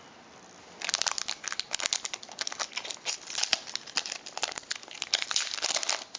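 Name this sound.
foil wrapper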